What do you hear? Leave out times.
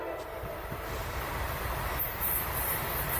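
CSX freight train.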